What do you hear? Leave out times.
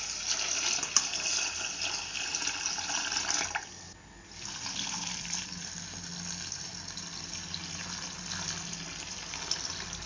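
Tap water pouring into a steel bowl of tender tamarind leaves, rinsing them.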